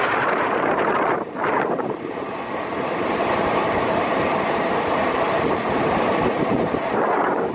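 Shiploader running: phosphate pouring down a cascade loading chute and conveyor into a ship's hold at about 800 tons per hour. It makes a steady, dense rushing rumble that dips briefly twice, about one and a half seconds in and near the end.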